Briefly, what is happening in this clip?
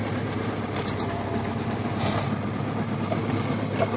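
MTZ-82.1 tractor's four-cylinder diesel engine running steadily, heard from inside the cab, with a few light clicks.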